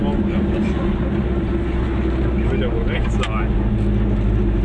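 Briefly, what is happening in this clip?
Car engine and tyre noise heard from inside a moving car's cabin, the engine note rising and falling with speed and gear changes.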